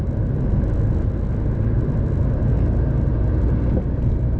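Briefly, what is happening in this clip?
A car driving along a street, heard from inside its cabin: a steady low rumble of engine and road noise.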